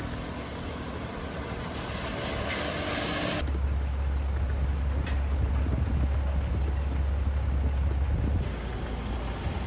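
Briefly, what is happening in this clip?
Truck-mounted crane's engine running at a work site, under a steady rush of noise.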